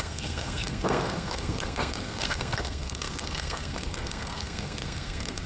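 Coconut-shell charcoal fire crackling under salt-crusted fish on the grill, with scattered sharp pops.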